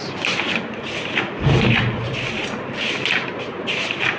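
Paper pages of a textbook being turned by hand: irregular rustling and crisp clicks of the pages, with a dull thump about one and a half seconds in.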